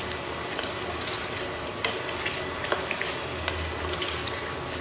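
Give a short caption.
A spatula stirring a thick, simmering curry in a nonstick wok, with scattered light scrapes and taps against the pan over a steady low hum.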